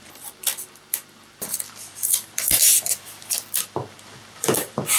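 Painter's masking tape being torn off by hand and handled: faint, scattered short crackles, with one sharper snap near the middle and a longer rustling tear near the end.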